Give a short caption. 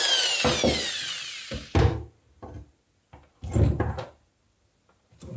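Electric drill running as it turns a rod to wind wire into a coil.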